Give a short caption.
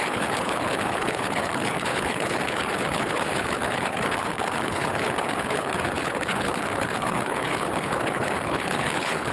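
Steady rush of wind and motor noise on the onboard camera of an X8 FPV model aircraft in flight, with no change through the stretch.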